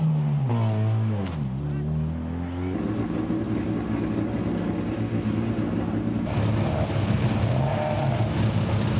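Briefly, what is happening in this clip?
Opel Astra GSI rally car's engine revving hard past the camera in several separate passes, its pitch climbing and dropping with each gear change and lift of the throttle.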